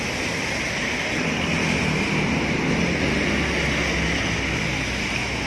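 Steady street noise, a continuous hiss joined about a second in by a low, steady engine-like hum.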